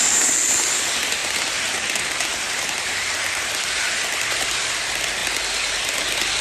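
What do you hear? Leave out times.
HO scale model passenger train with E-unit diesel locomotives rolling past on its track: a steady rushing clatter of small metal wheels on rail, with a faint low motor hum.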